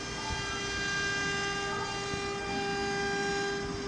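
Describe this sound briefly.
CNC router spindle running at a steady whine as the bit cuts plywood, with cutting noise that swells and fades a little as the head travels. The router is an AccTek AKG1224.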